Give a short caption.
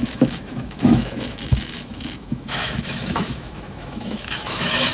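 Airbrush spraying a dot of paint through a stencil onto a crankbait.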